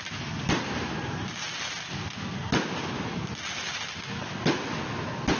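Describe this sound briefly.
Aerial fireworks going off.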